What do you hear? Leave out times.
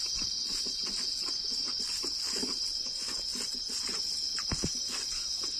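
Crickets chirring steadily at a high pitch, with soft clicks and smacks of eating rice and fish by hand and chewing close to the microphone.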